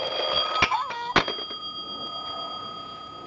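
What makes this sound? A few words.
alarm clock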